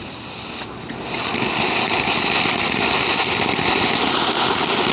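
Ground fountain firework spitting sparks, then about a second in erupting into a full spray: a steady, loud hiss with dense crackling.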